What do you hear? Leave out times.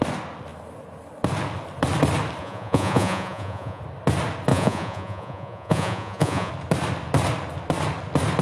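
Daytime fireworks.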